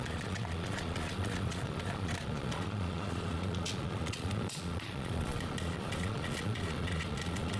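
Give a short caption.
Scattered light clicks and taps of a small Phillips screwdriver and tiny screws being worked out of a laptop's plastic and metal chassis and handled, over a steady low hum.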